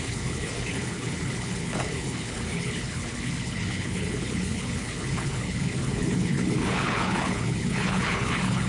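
Onion, garlic and curry leaves frying gently in oil in a stainless steel saucepan over a gas burner, with the onions just starting to brown: a steady low rumble with light sizzling that swells twice near the end.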